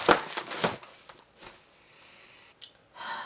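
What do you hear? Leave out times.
Cardboard snack box and the wrapped snack packets inside it being handled and set down.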